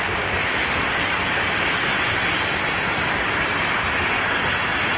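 Freight train of tank cars rolling past: steady noise of steel wheels on the rails, with light clicking.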